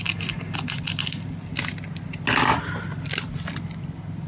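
Clear plastic wrapping of a trading-card promo pack crinkling and crackling as it is handled and opened, with one louder crunch about two and a half seconds in.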